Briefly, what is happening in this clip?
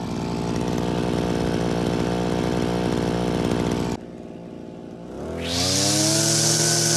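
Giant TB43 brushcutter's two-stroke engine running steadily.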